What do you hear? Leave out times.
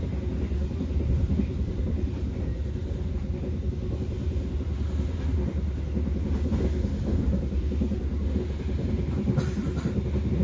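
Steady running rumble of a locomotive-hauled passenger train, heard from inside the coach: the carriage's wheels rolling on the rails, with a few faint clicks.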